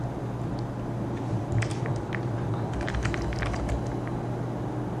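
Computer keyboard keystrokes: a couple of clicks about two seconds in, then a quick run of clicks a second later, over a steady low hum.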